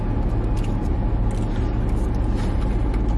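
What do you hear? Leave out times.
Steady running hum of a car heard inside its closed cabin, with small wet clicks and smacks of someone chewing food close to the microphone.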